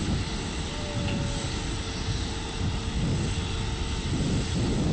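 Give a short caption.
Boeing 747-8F's four General Electric GEnx-2B turbofans idling as the freighter taxis slowly. The sound is a steady, loud high whine over a low rumble.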